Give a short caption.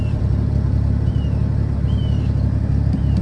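1974 Ford F-250's 4.9-litre 300 inline-six idling steadily at about 600 rpm, the engine still cold just after starting, heard from inside the cab. A few faint short high chirps come now and then over the steady engine note.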